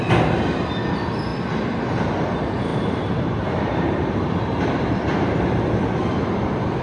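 R160 subway train pulling out of the station, a steady rumble of steel wheels on the rails. Two sharp knocks right at the start, and faint thin wheel squeals now and then.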